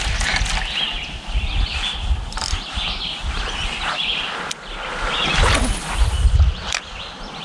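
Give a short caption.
Small birds chirping on and off over a low rumble of wind on the microphone.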